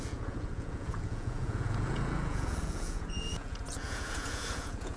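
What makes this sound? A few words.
motor vehicle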